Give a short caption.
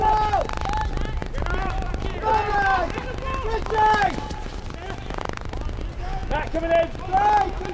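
Field hockey players shouting calls to one another across the pitch, voices raised and drawn out, over a low steady outdoor rumble.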